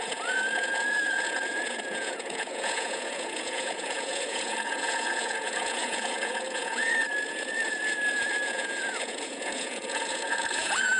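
Roller coaster onboard ride audio played back through a small phone speaker: a constant rattling ride noise, with two long, high screams of about two seconds each and a third starting near the end.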